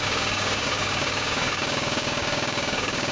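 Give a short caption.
Homemade electric airsoft minigun firing full-auto in one long unbroken burst.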